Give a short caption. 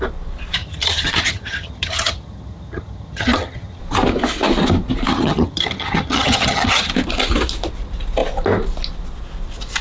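Cardboard packaging and paper wraps being handled: irregular rustling, sliding and sharp taps of the iMac box's cardboard inserts as the power adapter and cables are lifted out.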